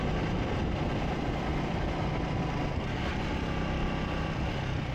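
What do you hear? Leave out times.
Motorcycle riding along a winding road, its engine running steadily under heavy wind rush.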